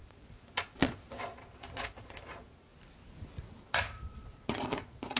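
Hand tools and machine parts being handled on a workbench: scattered light clicks and knocks, with one sharp metallic clink about four seconds in that rings briefly.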